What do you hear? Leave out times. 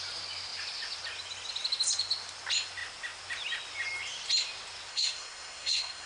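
Birds calling in the background: many short, sharp chirps and some longer trilling calls repeating throughout, over a faint steady outdoor hiss.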